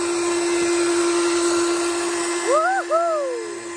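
Shimano electric fishing reel's motor whining steadily as it works the line. About three seconds in, a short two-part call rises and falls in pitch over it.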